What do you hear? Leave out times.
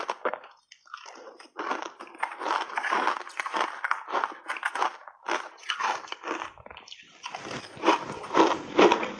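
Close-mic crunching and chewing of ice chunks coated in matcha tea and milk powder: rapid, crisp crunches.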